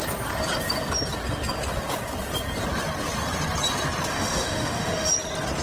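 Steady, loud rumbling vehicle-like noise with some clatter, cutting off near the end.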